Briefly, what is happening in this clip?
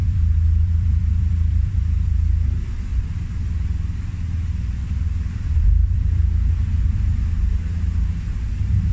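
Narrowboat diesel engine running at low revs, its pitch and loudness stepping up and down several times as the throttle is worked.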